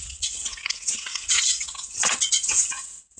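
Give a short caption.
Skinning knife slicing the hide away from a hanging lamb carcass: an irregular series of short scraping strokes.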